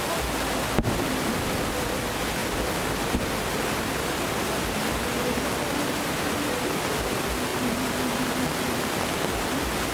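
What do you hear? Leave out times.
Distant fireworks display heard from far off: a steady, even rushing noise, with five short sharp cracks spread through it as shells burst, and faint wavering tones underneath.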